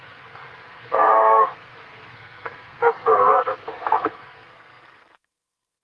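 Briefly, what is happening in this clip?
Muffled voices over a two-way radio, taped off the radio.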